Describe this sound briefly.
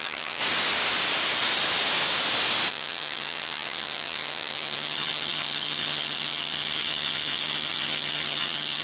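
Tanabe HC-277A main air compressor running on its electric motor, with air hissing loudly out through an open valve.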